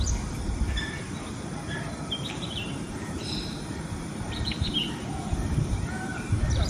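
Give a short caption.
Small birds chirping and twittering in a busy background chorus, with low rumbles on the microphone a few times.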